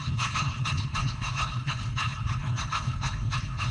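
Vocal percussion: a beatboxer making short breathy hi-hat and snare-like strokes with the mouth in a steady beat, about four to five a second, over a low steady hum, setting the groove for an a cappella arrangement.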